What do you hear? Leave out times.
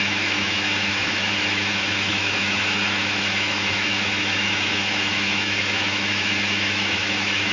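Hoover Dynamic front-loading washing machine on its final rinse: the motor turns the drum of wet laundry with a steady hum and hiss.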